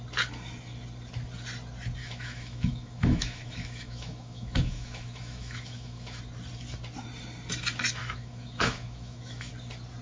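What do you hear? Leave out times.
Rolling pin and hands working naan dough on a floured silicone mat over a wooden counter: soft rubbing and rolling, broken by several sharp knocks as the pin is set down or bumps the board.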